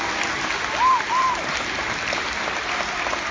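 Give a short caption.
An audience of schoolchildren clapping, a dense patter of many hands.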